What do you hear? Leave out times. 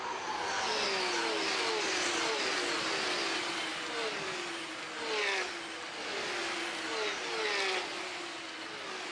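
A pack of Porsche 911 GT3 Cup (992) race cars passing one after another, their 4.0-litre flat-six engines running hard. Each engine note falls in pitch as it goes by, with a few louder cars standing out.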